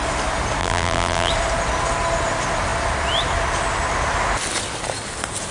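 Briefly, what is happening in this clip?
Forest ambience under a steady hiss.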